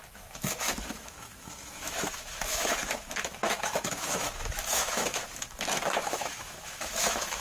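Gritty scraping and rattling of volcanic sand and gravel being dug with a hand tool and shaken through a wire-mesh sieve into a metal wheelbarrow, in irregular strokes. A sharp knock a little under three and a half seconds in.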